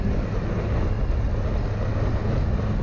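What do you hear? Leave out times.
Motorcycle riding at speed: the engine runs with its pitch rising and falling, under a steady rush of wind on the helmet-camera microphone.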